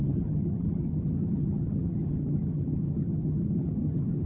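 Steady low rumble of a Boeing 737-800's CFM56 jet engines and airframe, heard from inside the passenger cabin as the airliner taxis.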